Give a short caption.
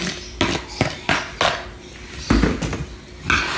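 Drained, cooked nopal pieces being tipped from a plastic colander into a glass dish, with a run of short knocks and taps.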